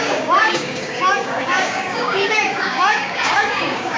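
Children talking: a boy speaking in a steady run of words, with other children's voices behind him.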